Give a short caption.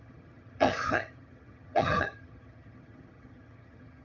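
A person coughing in two fits.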